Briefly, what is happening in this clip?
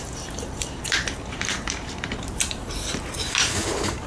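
Plastic Coca-Cola bottle being opened.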